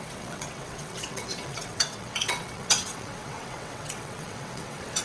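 Spoon and fork clinking against a ceramic plate as someone eats: a few sharp clicks about two to three seconds in and one more near the end.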